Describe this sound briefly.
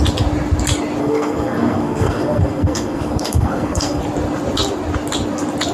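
Close-up chewing of hand-fed rice and fish curry: many short, wet clicks and smacks of the mouth, with soft squishes, over a steady low hum.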